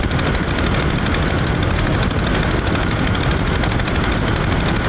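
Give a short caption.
Verner 3V three-cylinder radial engine and propeller of a Legal Eagle XL ultralight running steadily in flight, a fast, even stream of firing pulses, with wind rushing over the strut-mounted microphone.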